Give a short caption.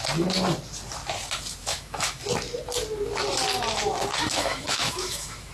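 Makeup being rummaged through.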